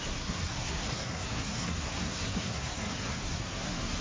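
Waterfall close at hand: a loud, steady rush of falling water and spray.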